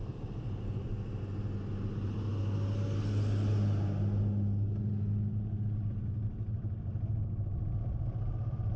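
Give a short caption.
Motorcycle engine running steadily at cruising speed, with road and wind noise.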